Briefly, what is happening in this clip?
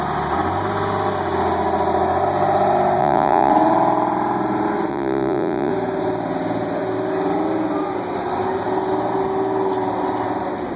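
Crown Supercoach Series 2 school bus's rear engine running as the bus pulls away.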